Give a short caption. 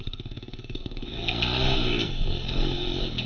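Suzuki 110 pit bike's small single-cylinder four-stroke engine running under throttle on a rough dirt trail.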